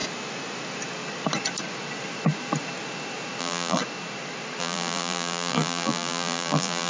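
Computer mouse clicking: a handful of short, separate clicks spaced a second or more apart, some in quick pairs, over faint room hiss.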